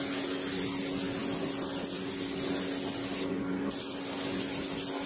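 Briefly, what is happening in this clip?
Paint being sprayed onto a restored steel wheel.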